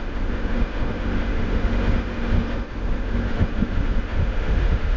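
A vehicle running steadily on the move, with a constant hum and heavy low wind rumble on the microphone.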